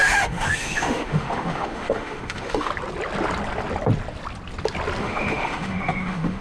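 Wooden paddle working through the water beside a small fibreglass open boat, with splashing and occasional sharp knocks.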